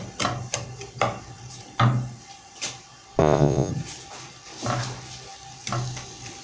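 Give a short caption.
Wooden spoon knocking and scraping against a nonstick frying pan as chopped onions are stirred in oil.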